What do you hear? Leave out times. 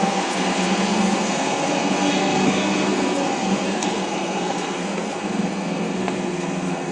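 Airport apron bus driving, heard from inside the passenger cabin.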